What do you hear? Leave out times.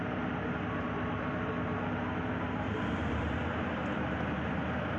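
Passenger train pulling slowly away from a halt, heard from the carriage window: a steady rumble of wheels and running gear.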